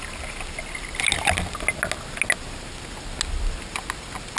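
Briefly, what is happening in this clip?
Underwater sound as heard by a submerged camera: scattered sharp clicks and knocks, some in quick pairs, over a low water rumble.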